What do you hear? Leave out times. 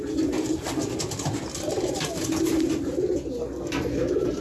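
Many homing pigeons cooing together in an enclosed loft, several birds calling over one another, with a few sharp clicks among them.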